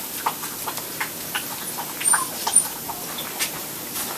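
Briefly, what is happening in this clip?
Young Samoyed puppies playing on a blanket: scattered light ticks and taps of paws and play.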